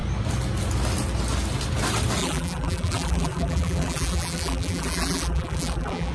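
Rustling and crinkling of a material being handled, in irregular scratchy bursts starting about half a second in and stopping shortly before the end, over a steady low rumble.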